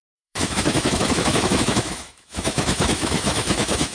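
Plastic bag being handled and crinkled, with a loud, dense run of rapid crackles that stops briefly about halfway through and then resumes.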